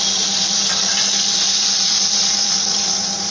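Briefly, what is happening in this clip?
Hot vegetable oil sizzling steadily in a frying pan after shallow-frying shami kebabs, over a steady low hum.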